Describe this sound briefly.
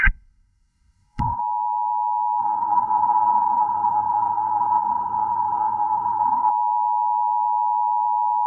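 Emergency Alert System SAME header: short bursts of rapidly shifting data tones.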